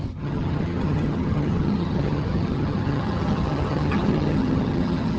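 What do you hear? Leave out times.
Drive machinery of Edmonton's 100 Street Funicular as the glass car sets off up the incline: a few light clicks.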